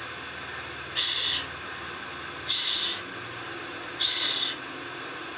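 A voice pronouncing the English consonant /ʃ/ ('sh') on its own, three times: three short hisses about a second and a half apart.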